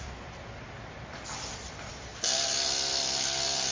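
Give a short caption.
Wire-feed arc welding: a steady crackle and hiss as weld is built up to fill a gap in the corner of a bulldozer blade.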